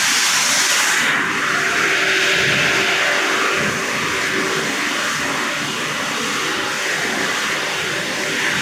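PVC cable-compound pelletizing line running at its pellet discharge: a steady rushing noise with a faint steady hum. The high hiss dulls about a second in.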